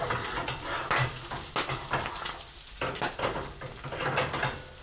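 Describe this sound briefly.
Isaki (threeline grunt) fillets, bacon and corn frying in foaming butter over high heat, sizzling and spattering, with louder surges several times. Short clinks of metal against the pan come through.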